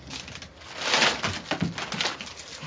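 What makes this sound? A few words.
plastic bag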